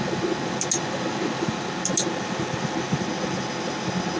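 Three faint computer mouse clicks, each a quick press-and-release pair, a second or two apart, over near silence.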